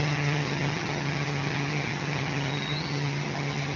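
Street traffic on a wet road: vehicle engines running under a steady low hum, with an even wash of road noise.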